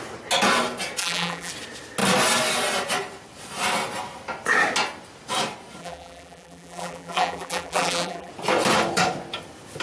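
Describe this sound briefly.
Sheet-metal stovepipe and damper parts clinking, scraping and rattling in irregular bursts as the damper rod is worked through the pipe.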